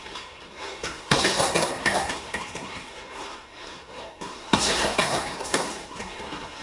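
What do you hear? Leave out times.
Boxing gloves striking a Leone heavy bag in rapid combinations.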